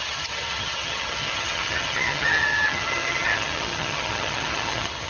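Air compressor blowing off air: a steady hiss, with a short high-pitched call about two seconds in.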